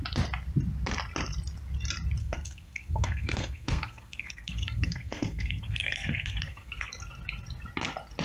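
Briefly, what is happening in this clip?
A cat crunching dry kibble close up: quick, irregular crisp crunches and clicks as it chews.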